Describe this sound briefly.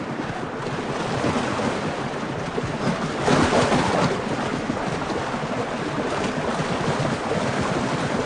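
Water rushing and churning steadily, like a strong river current or flood.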